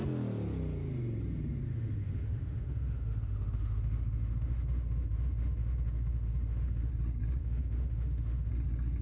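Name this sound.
car engine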